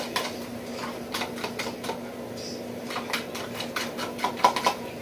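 Fork whisking raw eggs in a plastic container: a string of quick, irregular clicks and taps as the fork strikes the container, over a steady low hum.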